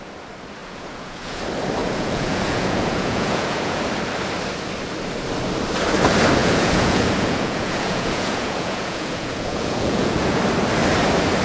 Soundscapes > Nature
250815 151347 PH Strong waves at Masasa beach
Strong waves at Masasa Beach. I made this recording during a windy and wavy day, on a beautiful sand beach called Masasa beach, located in the south of Tingloy island, in Batangas province, Philippines. Hopefully, I found a nice place sheltered from the wind, ideal to record theses strong and big waves ! Recorded in August 2025 with a Zoom H5studio (built-in XY microphones). Fade in/out applied in Audacity.
field-recording, splashing, Philippines, ambience, water, waves, tingloy, strong, atmosphere, splash, coast, surf, sand, soundscape, seaside, sea, big, ocean, crashing, beach, shore, island, surfing